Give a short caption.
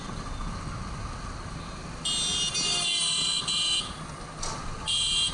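Vehicle horns honking in street traffic.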